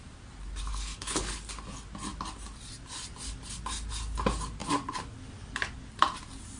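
A wooden craft stick scraping acrylic paint out of a small plastic cup: a quick run of soft scrapes and taps, with two sharper taps near the end.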